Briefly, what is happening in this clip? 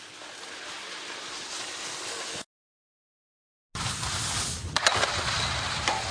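Skis striking and grinding along a red steel pipe rail.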